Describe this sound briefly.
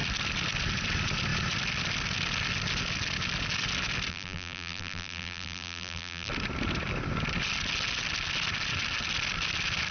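Cruiser motorcycle riding at a steady road speed: its engine runs low and constant under a continuous rush of wind noise on the microphone.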